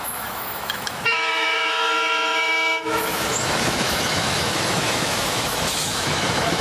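SEPTA electric multiple-unit commuter train sounds one multi-note horn blast of nearly two seconds, starting about a second in and cutting off sharply. It then rushes past close by, with a steady rumble and the rapid clicking of its wheels on the rails.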